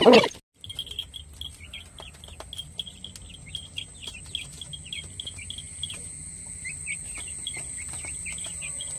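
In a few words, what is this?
chick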